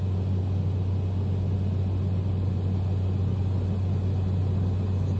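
Steady drone of a Cessna 208 Caravan's single PT6A turboprop engine and propeller, heard inside the cabin in flight.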